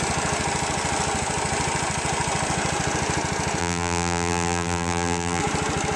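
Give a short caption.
1934 Stover MV-5 two-cylinder engine running steadily with a rapid, even firing beat.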